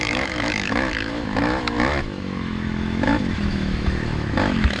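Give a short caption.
Race ATV engine heard from onboard, revving up and down repeatedly as the rider works the throttle and gears over a rough dirt track, with frequent knocks and rattles from the machine bouncing over the ground.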